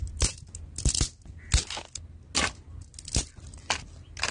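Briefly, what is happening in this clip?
Dry twigs snapping and dry leaves crackling as sticks are handled and laid for a small campfire, in many short sharp clicks.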